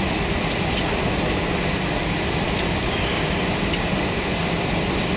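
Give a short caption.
Steady cabin noise of an Airbus A320neo taxiing, its CFM LEAP-1A engines at low power: a low rumble and even hiss with a faint high steady whine.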